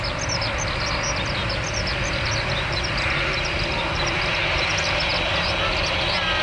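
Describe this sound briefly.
Boeing 767-300 jet engines at taxi power: a steady rumble with a thin, high, even whine over it.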